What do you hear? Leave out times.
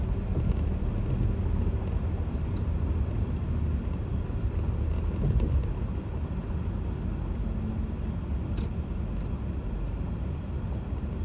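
Steady road and engine rumble inside a car cruising at highway speed.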